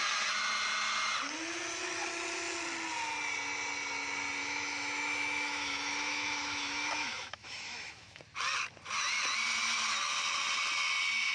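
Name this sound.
RC excavator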